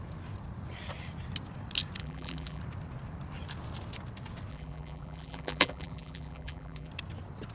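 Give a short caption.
Scattered light metallic clinks and taps of hand tools and a pry bar against the axle and suspension parts.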